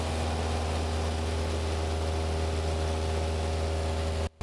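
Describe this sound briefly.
Light high-wing aircraft's piston engine and propeller heard from inside the cabin, a steady, loud drone in flight.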